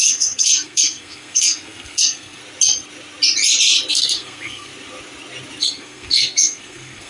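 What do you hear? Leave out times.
Lovebirds chirping: many short, sharp, high-pitched calls at irregular intervals.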